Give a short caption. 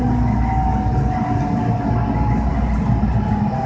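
JR West 223 series 1000 electric train pulling out of a station, heard from inside the driver's cab: a dense rumble of wheels and running gear, with the motor drive's whine in several tones that slide slowly downward, and light clicks from the track.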